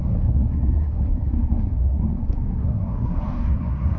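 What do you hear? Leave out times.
Steady low rumble of a car driving on an open road, engine and tyre noise at a constant speed.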